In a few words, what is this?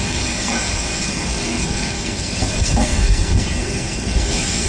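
frying pan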